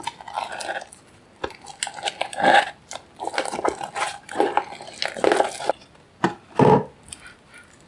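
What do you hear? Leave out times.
Hands squeezing and stretching slime mixed with pieces of hardened candle wax, giving irregular crunching and crackling.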